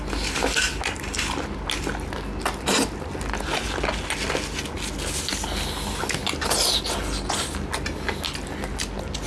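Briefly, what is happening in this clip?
Two people eating chicken legs and rice with their hands, close to the microphone: chewing, biting and lip smacks with scattered sharp clicks. A steady low hum runs underneath.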